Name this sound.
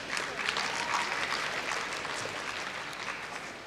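audience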